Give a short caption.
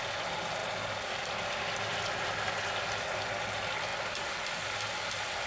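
Spice paste and turmeric sizzling steadily in hot mustard oil in a kadai, with scattered faint crackles.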